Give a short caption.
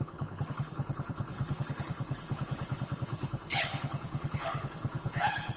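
Vehicle engine idling with a fast, even low throb.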